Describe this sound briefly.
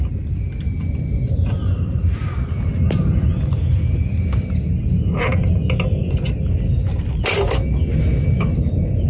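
Birds calling over a steady low outdoor rumble.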